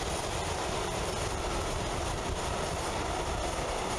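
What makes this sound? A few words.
freight train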